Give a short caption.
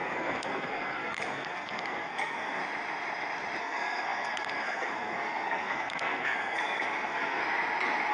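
CSX road slug and its mother locomotive rolling slowly past with a string of covered hoppers: a steady running noise of the locomotives and wheels, broken by many sharp irregular clicks and knocks from the wheels on the rails.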